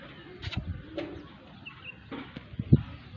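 Outdoor yard sounds: a few dull low thumps and knocks, the loudest about two and a half seconds in, with faint bird calls.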